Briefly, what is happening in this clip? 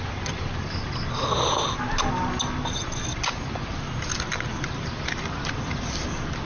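Eating sounds.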